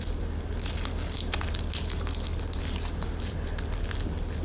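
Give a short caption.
Glue-based fluffy slime being stretched and pulled apart by hand, giving faint, scattered sticky crackles and squishes.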